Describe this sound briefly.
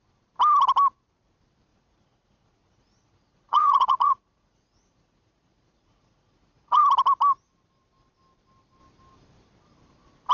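Zebra dove (perkutut) calling.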